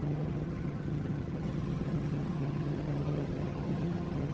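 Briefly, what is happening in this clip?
Renault 155.54 Turbo tractor's diesel engine running steadily at working revs, heard from inside the cab as the tractor drives across the field sowing.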